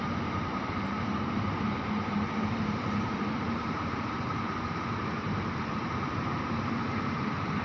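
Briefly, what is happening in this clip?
Heavy diesel engines of coal haul trucks with tipper semitrailers running steadily, a low even drone with a fainter steady hum above it.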